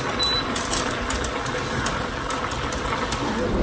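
Chicken and mixed vegetables sizzling in a frying pan on an induction hob, a steady frying hiss with a few light clicks of a silicone spatula against the pan.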